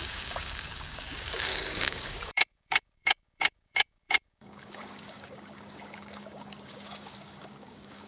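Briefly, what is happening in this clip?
Wind and small waves lapping on a lakeshore.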